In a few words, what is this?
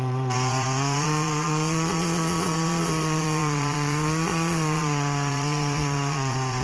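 chainsaw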